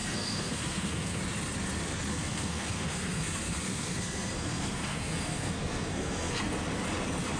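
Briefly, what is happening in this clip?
Norfolk Southern mixed freight train's cars rolling past: a steady, unbroken noise of freight-car wheels on the rails.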